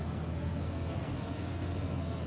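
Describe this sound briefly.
Scania 113's straight-six diesel engine running steadily, heard inside the cab on a long downhill, held back in gear.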